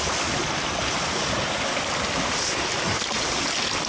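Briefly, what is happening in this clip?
Steady rush of a small creek's flowing water.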